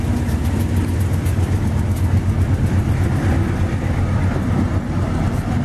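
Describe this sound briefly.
Diesel freight locomotives rumbling low and steady.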